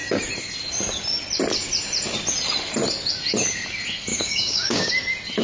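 Several songbirds singing and calling, with runs of quick falling high notes, over steady footsteps about every two-thirds of a second.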